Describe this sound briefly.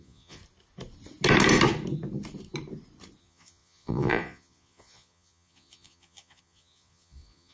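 Flat-blade screwdriver prying and scraping at the plastic casing of an iPhone charger: irregular clicks and scrapes.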